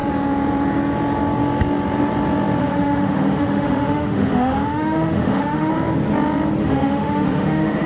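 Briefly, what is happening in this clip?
Several drift cars' engines revving hard at once during burnouts and donuts.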